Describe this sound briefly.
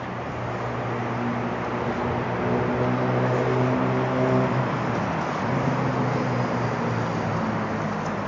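Street traffic with a motor vehicle passing.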